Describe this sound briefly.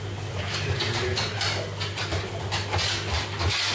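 A dog moving about in a small room.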